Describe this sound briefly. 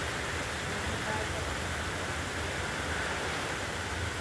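Heavy rain pouring down steadily, a dense, unbroken hiss of downpour on the street.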